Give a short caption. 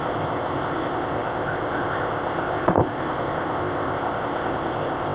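Steady electrical hum and hiss of the Apollo 11 lunar-surface radio and TV downlink between transmissions.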